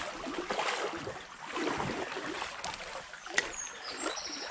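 Shallow stream water sloshing and rippling in uneven surges around a wading angler's legs, with a couple of light clicks past the middle.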